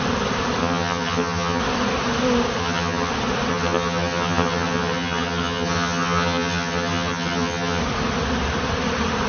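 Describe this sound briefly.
A honeybee swarm buzzing: the dense, steady hum of thousands of bees in flight and crowding together as the colony swarms.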